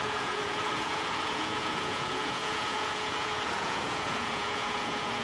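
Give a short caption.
Nanrobot LS7+ electric scooter riding at a steady speed: a constant rush of wind and road noise, with a few steady whining tones from the motor.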